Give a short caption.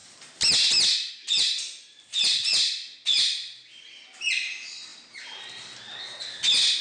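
Caged parrots calling loudly, with many harsh, high screeches in quick irregular runs throughout.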